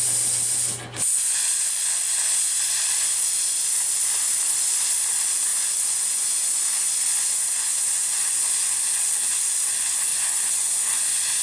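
Hypertherm Powermax45 plasma cutter cutting steel plate: the torch's arc and air jet give a loud, steady hiss, with a brief break about half a second in.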